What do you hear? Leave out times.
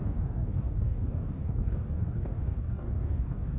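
Wind buffeting the microphone of a bicycle-mounted camera during a fast downhill ride: a loud, steady, low rumbling rush with no breaks.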